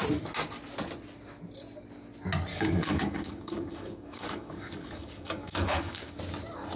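Scattered sharp clicks and metal taps from needle-nose pliers and rubber-gloved hands working on a gas furnace's gas valve and burner fittings, with a few short, low muffled sounds in between.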